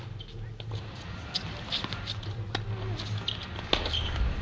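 Tennis rally: a sharp pop of a racquet striking the ball right at the start, then several fainter hits and ball bounces spaced a second or more apart, over a steady low rumble.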